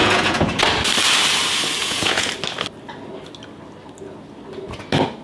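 Kitchen food-prep handling noise: a crackling, rustling hiss for about three and a half seconds with a sharp knock partway through, then a quiet stretch, and another sharp knock near the end.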